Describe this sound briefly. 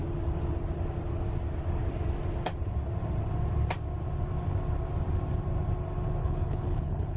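Riding inside a bus under way: steady engine drone and road rumble, with a few small rattles and clicks from the cabin.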